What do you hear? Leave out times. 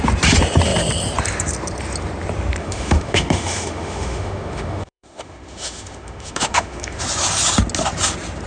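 Paper shopping bag rustling and cardboard boxes scraping and tapping as hands rummage inside it and lift out a jewellery box, with irregular crackles and sharp clicks, broken by a few short silences.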